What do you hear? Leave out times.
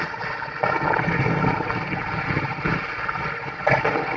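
Water running and gurgling through a gap in a mud bank at a fish trap, with a few sudden knocks.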